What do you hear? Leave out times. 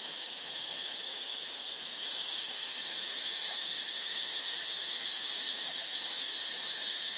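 A steady, high-pitched hiss made of several shrill bands, holding an even level with no breaks or separate calls.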